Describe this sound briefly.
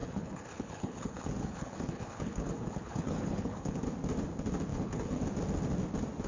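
Kerala temple fireworks (vedikattu) going off in a dense, unbroken barrage. The bangs come so fast they merge into one continuous rumble and crackle.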